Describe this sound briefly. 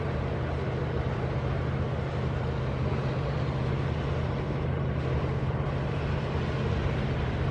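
A loaded iron-ore train's wagons rumble past on steel rails over the steady, deep hum of the EMD SD70LC diesel locomotive working as a remote helper pushing at the tail. The hum and the overall noise grow slowly louder as the locomotive approaches.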